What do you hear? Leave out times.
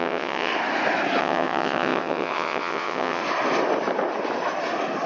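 Boeing 737-800 freighter's CFM56-7B turbofan engines on landing approach: a steady jet rush.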